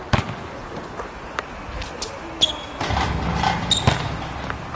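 A basketball bouncing several separate times on a court, some hits leaving a brief high ring. A low rumble joins about three seconds in.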